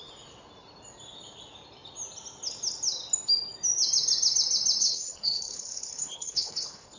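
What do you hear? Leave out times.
Songbird singing: three loud spells of rapid, high repeated notes.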